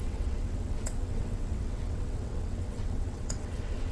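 Two faint clicks of a computer mouse, about two and a half seconds apart, over a steady low hum.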